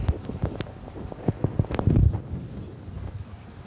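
Irregular knocks and taps on a hard surface. The loudest is a pair of heavy thumps about two seconds in, and it goes quieter near the end.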